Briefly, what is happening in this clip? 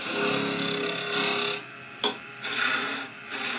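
Wood lathe running with a steady whine while a flat chisel cuts into the spinning wooden spindle in many short, repeated scraping strokes that shave off curls of wood.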